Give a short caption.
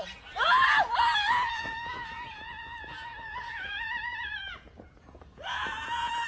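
A woman screaming in fright: a short falling cry.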